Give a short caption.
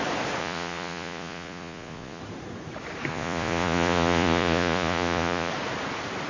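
Ocean waves washing in on a shore.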